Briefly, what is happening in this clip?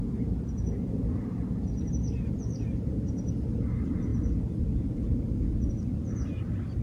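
Small birds chirping, with many short high notes scattered through, over a steady low background rumble.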